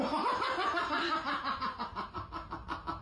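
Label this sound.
laughter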